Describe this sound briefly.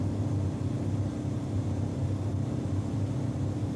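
Cabin sound of a 1980 Ford Fiesta with its 1300cc four-cylinder engine, cruising at a constant motorway speed: a steady low drone.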